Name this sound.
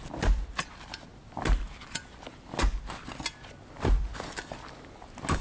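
saw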